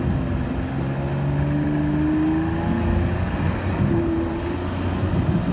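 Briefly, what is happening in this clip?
Off-road jeep engine revving as it churns through a mud hole.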